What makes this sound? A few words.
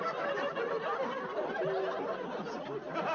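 audience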